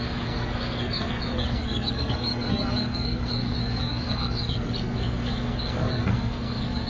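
A crowd of newly hatched Blue Swedish ducklings peeping without pause, many short, high, falling peeps overlapping, over a steady low hum.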